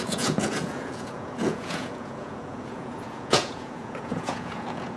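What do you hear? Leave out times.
A knife slitting open a paper mailing envelope, with paper rustling and scraping and scattered sharp clicks.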